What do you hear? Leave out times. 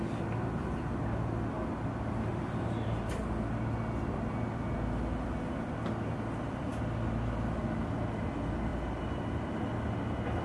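Steady hum and rumble of a Tokyo Metro Ginza Line subway train standing at the platform, with a few faint knocks.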